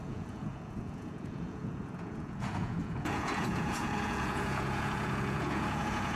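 Rottne F13-C forwarder's diesel engine running steadily while its hydraulic crane grabs and lifts logs. The sound gets louder and fuller about three seconds in.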